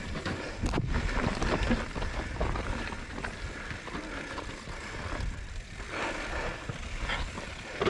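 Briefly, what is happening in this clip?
Mountain bike rolling over a rocky trail: the tyres crunch over rock and gravel, and irregular clatter and knocks come from the bike, with heavier jolts now and then.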